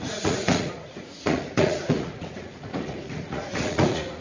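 Punches and kicks landing on a handheld kick shield: sharp slaps and thuds at an uneven pace, about five or six over a few seconds.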